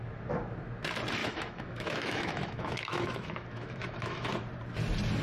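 Clear plastic film on a plastic punnet crinkling and crackling in quick, irregular snaps as it is handled and pulled open.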